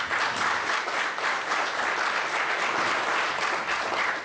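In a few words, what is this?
applause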